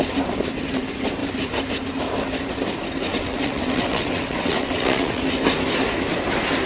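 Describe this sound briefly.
Diesel passenger train running, heard from an open carriage doorway: a steady drone with the wheels clicking and rattling over the track.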